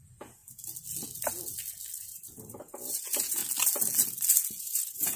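Strands of rice-shaped freshwater pearls being picked up and handled, the beads lightly clicking and rustling against each other and the table in scattered faint taps.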